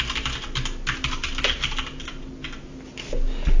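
Computer keyboard typing: a quick run of keystrokes that thins out after about three seconds.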